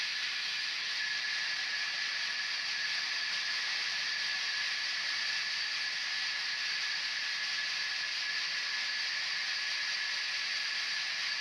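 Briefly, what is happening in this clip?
Vertical log band saw running and ripping lengthwise through a timber log: a loud, steady, high hiss with a thin whine in it, unchanging throughout.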